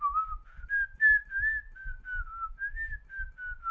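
A person whistling a slow tune, a string of held and sliding notes, with soft low thumps underneath.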